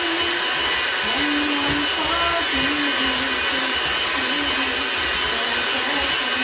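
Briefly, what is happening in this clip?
Handheld electric mixer running steadily, its beaters working dough in a stainless steel bowl. A woman's voice sings faintly beneath it, nearly drowned out.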